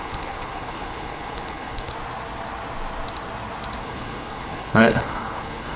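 Six mouse-button clicks in pairs about half a second apart, each a quick double click of press and release, pressing the clear and arrow keys on a TI-84 calculator emulator to clear its lists.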